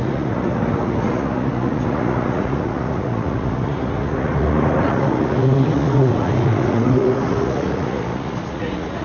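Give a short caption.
City street ambience.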